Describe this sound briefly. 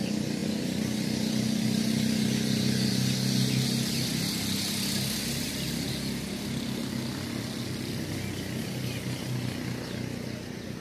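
A motor vehicle engine passing by.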